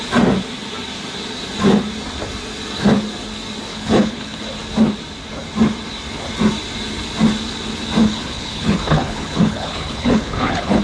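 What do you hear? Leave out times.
Steam locomotive pulling away with a train, with a steady hiss of steam.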